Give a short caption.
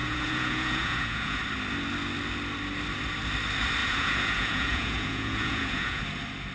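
The single-cylinder four-stroke engine of a 1980 Honda CB 250 RS on the move, its pitch falling as it slows and rising as it accelerates again, several times over.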